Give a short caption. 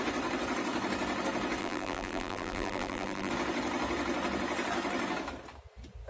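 Singer Simple 3232 portable sewing machine running steadily.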